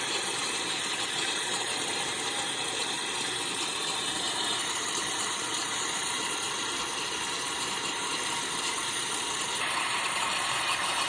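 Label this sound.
espresso machine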